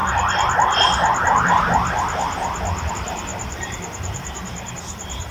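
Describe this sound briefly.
Night insects chirping steadily in a fast, even high pulse.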